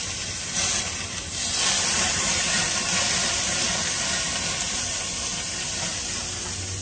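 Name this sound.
sizzling steak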